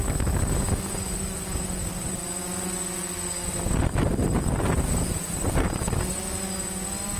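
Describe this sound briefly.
DJI F550 hexacopter's electric motors and propellers, heard from the camera on its frame.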